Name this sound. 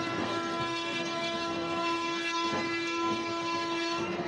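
train horn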